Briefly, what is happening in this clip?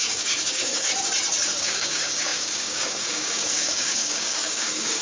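Minced-mutton kola urundai balls deep-frying in hot oil in a kadai: a steady sizzle with frequent crackles as more balls go into the oil.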